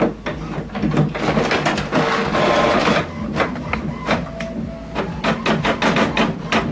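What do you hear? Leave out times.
HP Envy Inspire 7220e inkjet printer printing a test page: the paper feed and print-head carriage running in a series of whirs and clicks.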